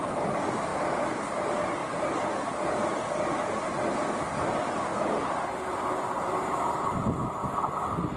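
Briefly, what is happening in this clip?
A GWR Class 387 Electrostar electric train drawing away, its steady motor hum slowly fading.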